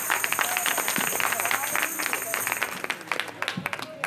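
A church choir and congregation applauding with hand claps, the clapping thinning out and fading toward the end.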